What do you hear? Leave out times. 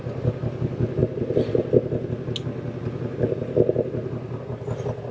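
Steady low mechanical hum, with faint rustling and a few light clicks over it.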